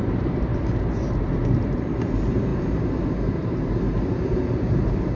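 Steady low road and engine noise inside a Toyota Corolla's cabin while driving, holding level throughout.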